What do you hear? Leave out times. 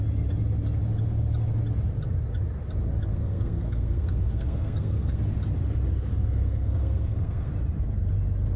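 International semi-truck's MaxxForce diesel engine running steadily as the truck drives, a low drone heard from inside the cab along with road noise.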